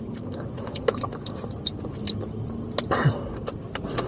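A person chewing fresh raspberries, with soft scattered clicks and smacks of the mouth, and a brief louder sound about three seconds in.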